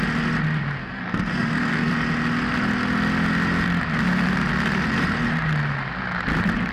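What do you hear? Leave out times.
Off-road race buggy's engine running hard under racing load, heard from a camera mounted on the buggy, its revs climbing and falling again and again.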